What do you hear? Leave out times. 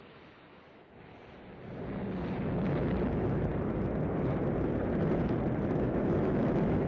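Rocket engines firing at liftoff.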